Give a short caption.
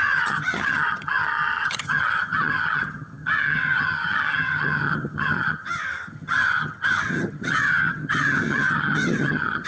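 Many crows cawing at once, a continuous overlapping chorus of harsh caws.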